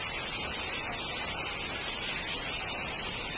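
Storm-force cyclone wind blowing steadily: a dense, constant rushing noise that never lets up.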